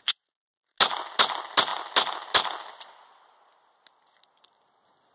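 A 9mm Glock 26 pistol fired five times in quick succession, about two and a half shots a second, with the echo fading out afterward. It is feeding from a Glock 43 single-stack magazine held in by pressure and fires each round without a stoppage.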